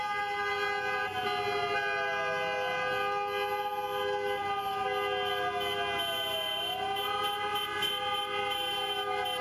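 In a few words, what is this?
siren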